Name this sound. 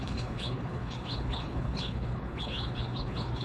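house finch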